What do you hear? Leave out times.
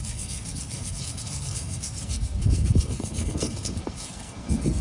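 Hand-scrubbing the grease off a Honda B-series transmission case, in repeated stretches of rubbing strokes.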